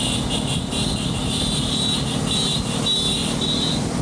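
Yamaha R15 V3's single-cylinder engine running steadily at cruising speed, mixed with wind and road rumble on the rider's microphone.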